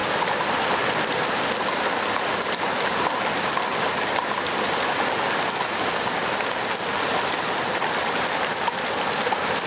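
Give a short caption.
Hail and heavy rain from a decaying supercell pelting down, hailstones of 2–4 cm among the downpour: a dense, steady hiss of impacts.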